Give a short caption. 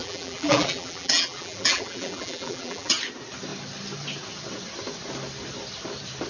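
Sliced bitter gourd, tomato and onion sizzling in a wok while a spatula stirs and tosses them, with frequent sharp clacks of the spatula against the wok.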